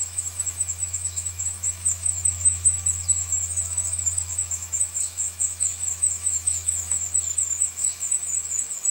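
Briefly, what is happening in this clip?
Black redstart nestlings begging at the nest.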